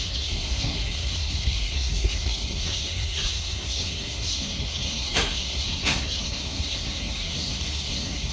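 Cicadas droning in a steady, gently pulsing high chorus over a low rumble, with two sharp clicks a little over halfway through.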